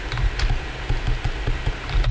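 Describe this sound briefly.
Computer keyboard keys clicking now and then, irregular single clicks over a low steady hum.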